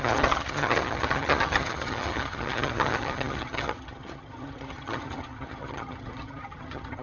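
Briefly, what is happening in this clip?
Cat hydraulic excavator's diesel engine running steadily while its bucket tears into a wood-frame house.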